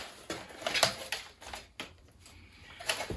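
Plastic-sealed bundle of laser-cut wood sheets handled against a cardboard kit box: plastic rustling at first, then scattered light knocks and scrapes.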